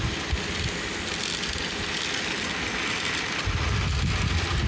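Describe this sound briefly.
Small battery-powered toy train running round a plastic track: a steady faint motor hum with light clicking from the wheels.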